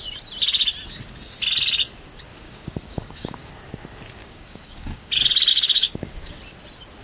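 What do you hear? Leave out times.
Crested tit calling.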